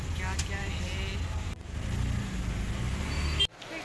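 Steady low rumble of a moving car heard from inside the cabin, cutting off suddenly near the end.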